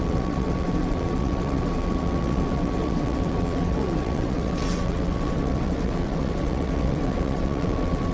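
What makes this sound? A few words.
bus engine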